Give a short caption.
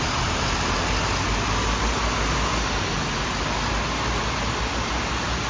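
Road traffic on a wet street.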